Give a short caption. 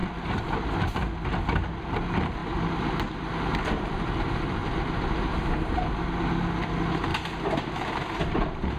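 Crane Carrier rear-loader garbage truck's diesel engine running steadily while the Heil body's cart tippers lift and dump plastic trash carts into the hopper.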